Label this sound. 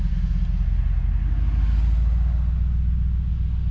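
car engine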